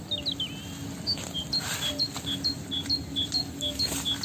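Cats eating from bowls, with irregular small crunching clicks. A small bird sings a repeated two-note phrase, high then low, about twice a second, starting about one and a half seconds in. A steady low hum sits underneath.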